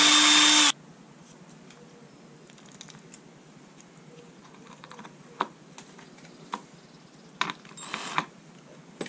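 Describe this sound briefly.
Cordless drill running in several bursts.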